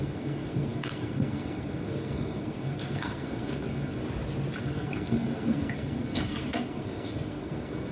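A steady low hum with a handful of light, sharp clicks and taps scattered through it.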